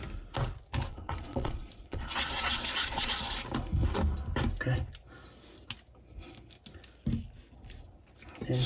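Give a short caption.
Kitchen handling sounds: metal tongs clicking against a glass bowl and the frying pan, and pumpkin seeds being dropped onto a caramel-coated cake.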